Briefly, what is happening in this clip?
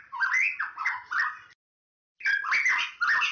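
Cucak emas Papua songbird singing.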